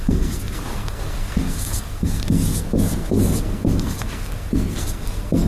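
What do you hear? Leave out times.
Marker pen drawing on a whiteboard.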